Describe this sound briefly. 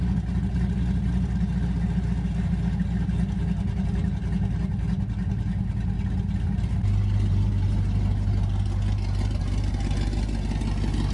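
Straight-piped Chevrolet Camaro ZL1's supercharged 6.2-litre V8, just fired up, idling with a loud, steady drone.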